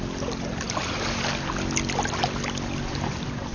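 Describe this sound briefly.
Shallow river water flowing and rippling, with a few brief louder rushes of splashing.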